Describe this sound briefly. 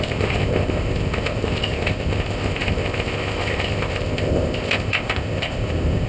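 Engine of a small vehicle running steadily as it drives over rough gravel ground, with light rattling and clinking from the vehicle's frame.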